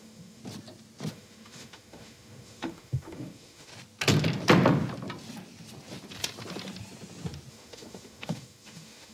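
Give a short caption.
Wooden interior door being opened and shut.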